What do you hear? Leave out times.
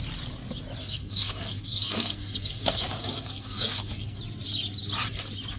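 Steel trowel scraping and tapping wet mortar onto hollow concrete blocks in short, repeated strokes. Birds chirp continuously in the background.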